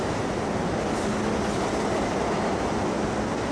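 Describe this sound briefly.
An old-stock New York City subway train rolls along the station platform, its steel wheels rumbling and rattling on the rails.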